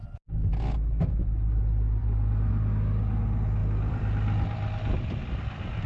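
Dodge Ram 2500 diesel pickup engine idling steadily, close by. There are two short knocks about a second in.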